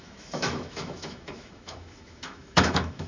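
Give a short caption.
Passenger elevator's sliding doors moving: a few knocks and rumbles.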